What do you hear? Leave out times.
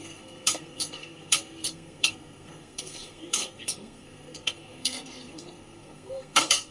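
A steel spoon clinking and scraping against a steel kadhai and a steel plate in irregular taps as fried raisins are stirred and scooped out.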